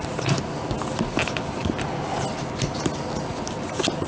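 Trading cards being handled and set down on a tabletop: about five light, scattered clicks and taps over quiet room noise.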